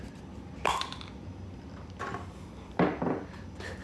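A few sharp knocks over quiet room tone: a loud one a little under a second in, a faint one after about two seconds, and another sharp one at about three seconds.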